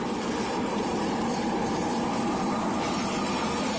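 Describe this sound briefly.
Industrial hot air popcorn popper machine running, a loud, steady blower-and-motor noise with a faint hum.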